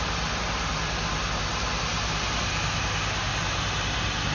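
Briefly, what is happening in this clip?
Spillrite Drum Top Vac, a compressed-air venturi vacuum on a steel drum, running flat out while sucking up fly ash through its hose: a loud, steady rush of air with a low rumble underneath.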